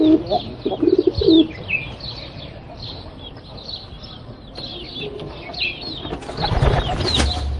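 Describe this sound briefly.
Pigeons cooing in repeated low pulses and flapping their wings, over steady rapid chirping of small birds.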